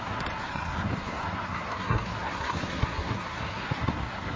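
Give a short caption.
Vintage tractor engine running steadily under load while pulling a plough through stubble.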